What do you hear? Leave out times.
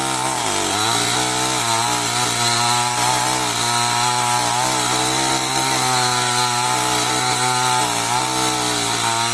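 Chainsaw running at lower speed.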